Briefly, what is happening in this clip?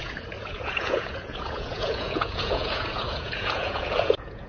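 Small waves splashing and lapping against shoreline rocks, with wind rumbling on the microphone.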